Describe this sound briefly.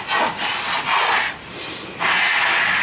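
A person blowing up a balloon by mouth.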